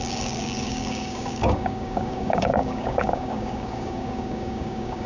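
A small boat motor running steadily with a constant hum. About one and a half seconds in there is a thump, followed by a quick run of knocks and clatters as gear is handled on the boat while the landing net is taken up for a fish.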